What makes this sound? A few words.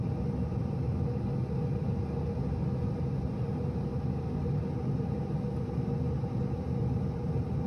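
pellet grill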